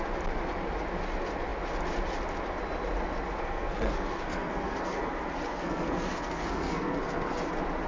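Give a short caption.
Steady low rumble and road noise of a moving vehicle, continuous at an even level with no distinct knocks or horn.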